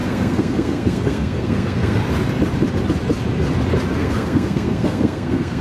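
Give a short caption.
Freight train passing close by.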